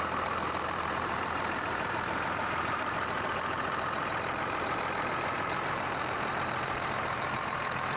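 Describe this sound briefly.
Freshly rebuilt 12-valve Cummins 5.9-litre turbocharged inline-six diesel idling steadily just after start-up, running smoothly, purring like a kitten.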